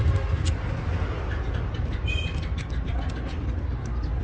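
Light clicks and taps from fingers seating small internal parts into an opened Samsung Galaxy A8+ phone, over a steady low rumble. A brief high chirp a little past two seconds in.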